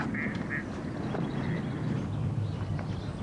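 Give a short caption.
A duck quacking.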